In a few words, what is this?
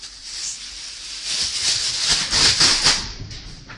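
plastic bag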